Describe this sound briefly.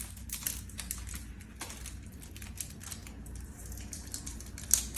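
Plastic CD jewel cases being handled and unwrapped: faint crinkling and small plastic clicks and taps.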